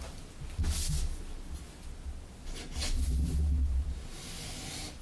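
Felt-tip marker drawing strokes on paper, a faint scratchy hiss in two spells, about a second in and again from about three seconds to four and a half, with dull low bumps from the hand and paper on the desk.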